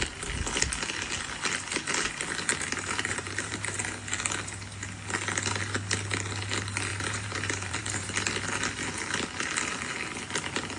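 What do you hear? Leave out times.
Steady rain falling: an even hiss made of many small drops. A low hum runs under it.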